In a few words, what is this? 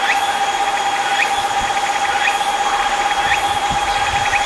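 insect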